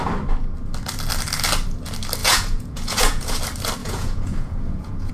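Foil wrapper of an Upper Deck hockey card pack being torn open and crinkled by hand, in a string of short rustles.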